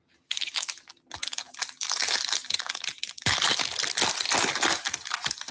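Foil wrapper of a 2021-22 Upper Deck Ice hockey card pack crinkling and tearing as it is opened, a dense crackle that starts about half a second in and stops just before the end.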